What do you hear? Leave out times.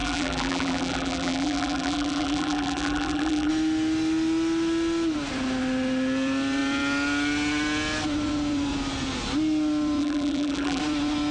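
Two-stroke Yamaha YZR500 replica race bike's engine running hard at high revs, heard from on board. The pitch holds steady for long stretches and jumps abruptly a few times as gears change.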